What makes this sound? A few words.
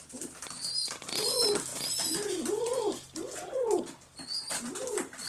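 pigeon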